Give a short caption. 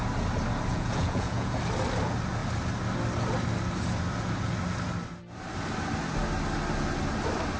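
Road and engine noise inside a moving vehicle at highway speed: a steady rushing noise with a low hum.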